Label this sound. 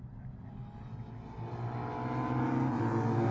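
racing sidecar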